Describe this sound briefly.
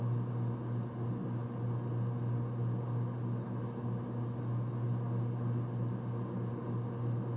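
A steady low machine hum with an even drone and no change in pitch or level.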